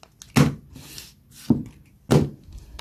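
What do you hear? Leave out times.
Booster packs being handled on a table: three sharp knocks.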